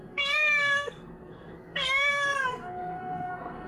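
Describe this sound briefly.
Domestic cat meowing over and over.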